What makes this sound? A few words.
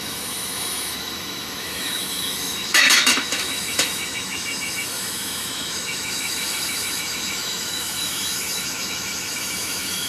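ambient noise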